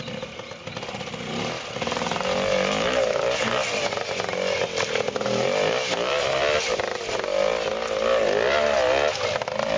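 Pre-65 trials motorcycle's single-cylinder engine pulling up over rocks in a streambed, its note rising and falling as the throttle is worked. It gets louder about one and a half seconds in.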